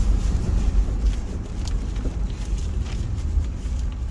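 Car driving slowly, heard from inside the cabin: a steady low engine and road rumble with a few faint clicks.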